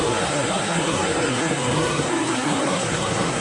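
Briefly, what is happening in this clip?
Claas Jaguar 950 self-propelled forage harvester chopping maize under load: a steady heavy engine drone with a faint high whine over it, and a tractor running alongside.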